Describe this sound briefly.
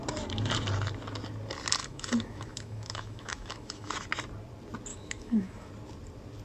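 Paper and cardboard earbuds packaging being handled.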